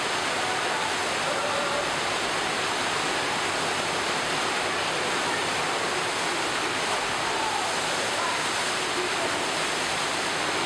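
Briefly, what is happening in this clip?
FlowRider surf simulator: a pumped sheet of water rushing up and over the padded wave ramp in a loud, steady rush.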